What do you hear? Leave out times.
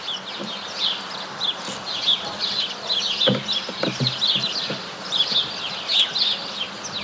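Small birds chirping and twittering in a dense, continuous chorus of short, quick high notes.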